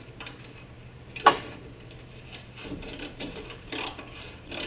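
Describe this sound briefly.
Hand ratchet on a long extension clicking in short runs as it works an exhaust manifold-to-pipe flange bolt from below.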